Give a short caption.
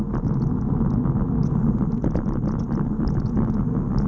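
Steady wind rumble on the microphone of a bicycle-mounted camera, mixed with tyre noise on asphalt as the bike rolls along, with a scatter of faint high ticks.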